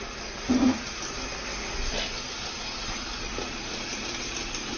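Mould King QJ building-block steam locomotive with two electric motors running around a circle of plastic track: a steady motor whir and wheel noise. A short low sound comes about half a second in.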